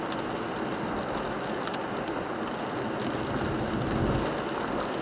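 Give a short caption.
Cabin sound of a 1998 Toyota 4Runner driving in the rain: steady tyre and road noise on wet pavement with rain hitting the windshield, and scattered sharp ticks of drops striking the glass.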